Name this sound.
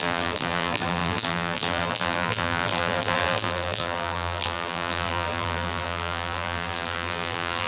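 hammer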